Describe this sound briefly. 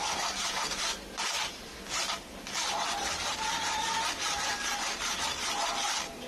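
Metal spoon scraping and rubbing beaten egg through a stainless-steel mesh sieve: a continuous rasping, broken by short pauses between strokes.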